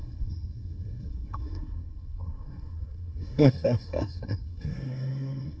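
Wind buffeting the microphone, a steady low rumble under a few spoken words.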